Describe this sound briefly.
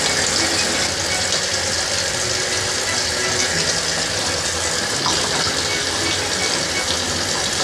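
Kitchen faucet running steadily over a headphone earpad being rinsed, the water splashing into a stainless steel sink.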